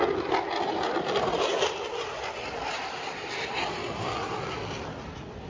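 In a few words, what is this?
aircraft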